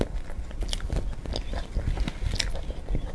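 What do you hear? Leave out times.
Close-miked eating of a soft cream cake: a metal spoon scooping and clicking, and mouth and chewing sounds with many sharp crunchy clicks.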